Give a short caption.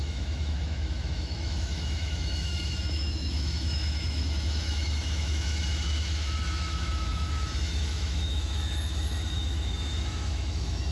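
Freight train rumbling past.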